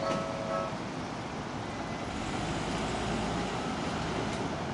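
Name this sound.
crossing bell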